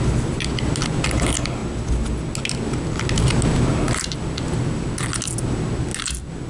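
Nickels being pressed into the slots of a plastic Charlie coin changer: a string of about fifteen short, sharp clicks and clinks of metal coins against the plastic and against each other.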